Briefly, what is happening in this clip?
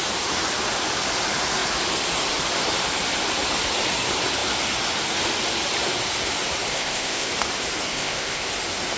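A mountain stream rushing over rocks and small cascades: a steady, even rush of water.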